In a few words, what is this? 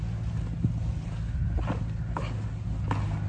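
food mixing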